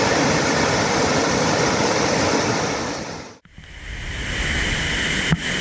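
Waterfall pouring into a rock pool: a steady rush of falling water that fades out about three and a half seconds in. After it a quieter, lower wash of water and a single sharp click near the end.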